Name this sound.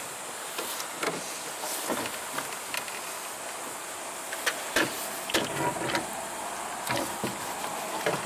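moped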